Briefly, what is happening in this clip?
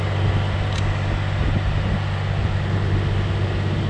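Wind buffeting the microphone in an uneven, rumbling rush, over a steady low hum.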